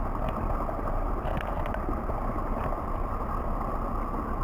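A small woodland brook running with a steady rush of water, with a few sharp clicks from twigs or footsteps on the forest floor about one and a half seconds in and near the end.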